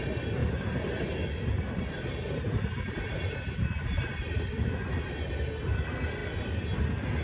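Empty ethanol tank cars of a freight train rolling past, a loud steady rumble of steel wheels on the rails.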